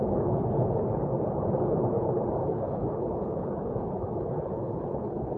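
Jet engine rumble from a formation of Saab JAS 39 Gripen fighters passing overhead at a distance, a steady low rush that slowly fades as they fly off.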